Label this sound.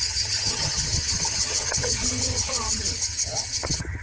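insect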